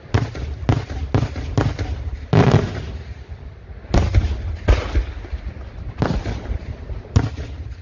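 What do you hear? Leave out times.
Daytime fireworks.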